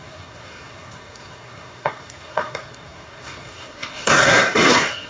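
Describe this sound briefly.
Cooking in an aluminium pot on a gas stove: a wooden spoon knocking and stirring through the curry over a low steady sizzle.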